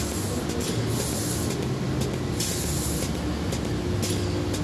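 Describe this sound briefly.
Industrial piston pump with a pneumatically actuated dosing valve running.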